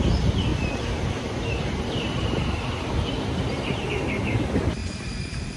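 Birds chirping over a low rumble of wind on the microphone. About five seconds in, this cuts to a quieter outdoor background with a steady high-pitched hum.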